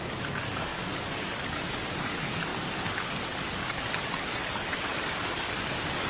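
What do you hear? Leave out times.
Steady rain falling into standing water, a dense patter of drops on the puddle's surface.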